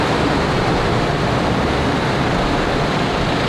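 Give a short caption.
Steady city-street traffic noise, a continuous hum of vehicles with no single one standing out.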